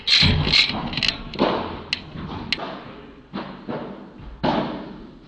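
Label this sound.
hand claps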